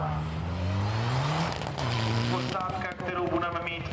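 Mitsubishi Lancer Evolution rally car's engine accelerating hard, its revs climbing, dropping at a gear change just under two seconds in, then climbing again. From about three seconds in, a rapid run of crackles sits over it.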